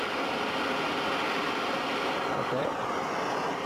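Hand-held gas torch burning with a steady roaring hiss as its blue flame heats a steel sheet to about 250–300 °C, burning off trapped oil and moisture and raising its surface energy before painting.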